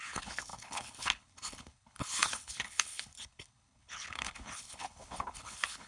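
Pages of a hardcover picture book being turned and handled: paper rustling and crinkling with small sharp taps, in about three spells.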